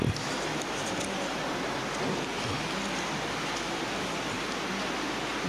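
Steady, even hiss of background noise with no speech, and one soft low thump just after the start.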